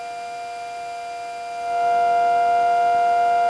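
Steady electrical hum in the aircraft's headset intercom and radio audio: a few fixed tones. A little over one and a half seconds in it gets louder and more tones join.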